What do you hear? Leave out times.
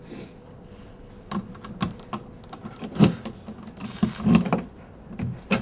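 Keys jangling and clicking at an apartment door lock, in a string of small rattles and sharp clicks.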